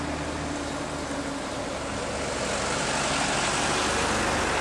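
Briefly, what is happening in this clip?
Street traffic with vehicle engines running close by.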